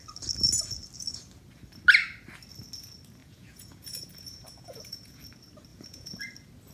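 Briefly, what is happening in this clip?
A puppy's high yips during rough play with a cat.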